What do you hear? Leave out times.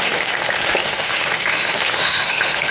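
Round patties shallow-frying in bubbling oil in a dark pan, a steady sizzle with fine crackling.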